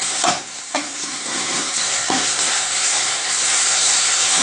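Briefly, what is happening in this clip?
Chopped tomatoes and onions sizzling in oil in a stainless steel kadai, stirred and scraped around the pan with a spatula.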